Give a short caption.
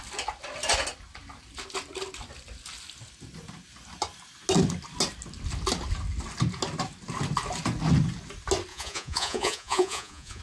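Metal dishes being washed by hand: a metal cup and pot clinking against an aluminium basin, with splashes of water, in many short irregular clinks.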